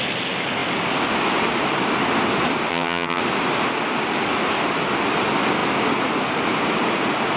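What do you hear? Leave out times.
Fast mountain river rushing over stones: a steady, unbroken rush of white water.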